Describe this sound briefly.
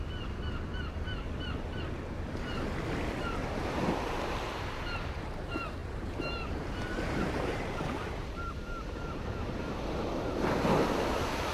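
Baltic Sea waves washing onto a stony shore.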